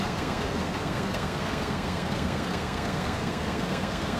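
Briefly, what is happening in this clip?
Moderate rain falling steadily, an even, unbroken hiss.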